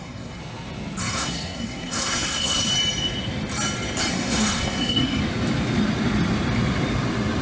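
ÖBB class 1144 electric locomotive rolling slowly past, its wheels squealing shrilly in three or four stretches from about a second in. The squealing fades by about five and a half seconds in, leaving a steady rumble of wheels on the rails.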